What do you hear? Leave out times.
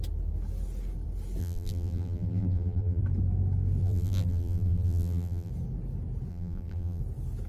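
Car cabin noise while driving on a wet road: a steady low rumble of engine and tyres that swells and eases a few times, with a few faint clicks.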